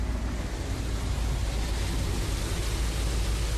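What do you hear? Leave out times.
Rain falling.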